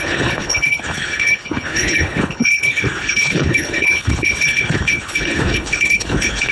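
Footsteps crunching on packed snow at a steady walking pace, about two steps a second.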